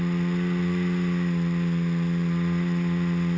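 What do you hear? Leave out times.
A .90 four-stroke nitro glow engine on a Sig Four Star 60 model airplane, running at a steady throttle in flight and heard from on board. It makes a loud, even drone whose pitch shifts only slightly.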